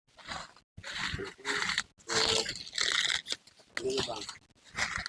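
Dry twigs and dry bamboo leaf litter crunching and snapping in a series of irregular crackles as kindling is gathered and broken by hand, with faint low voices.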